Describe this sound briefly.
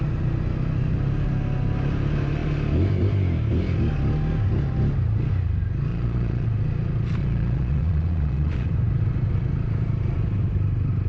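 TVS Apache RTR motorcycle's single-cylinder engine running at low speed, heard from the rider's seat while riding over a rough, rocky dirt track.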